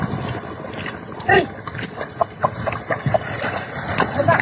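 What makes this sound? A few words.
ploughman calls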